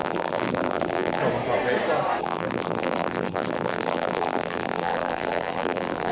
café april, berlin
recorded nov 15th, 2008.